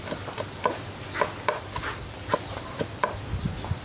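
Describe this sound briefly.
Cleaver knocking on a wooden cutting board as garlic cloves are cut and chopped: sharp, irregular knocks, sometimes in quick runs.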